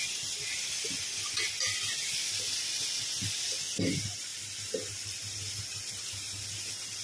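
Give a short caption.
Food sizzling and simmering in steel pans, with a metal ladle stirring and clinking against the pan now and then, over a faint low hum.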